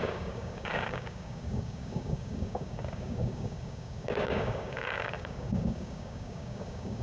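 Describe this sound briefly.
Aerial fireworks going off.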